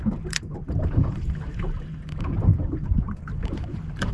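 Wind buffeting the microphone on a small boat in open chop, with water slapping the hull and a few sharp clicks and knocks, the clearest about half a second in and around four seconds.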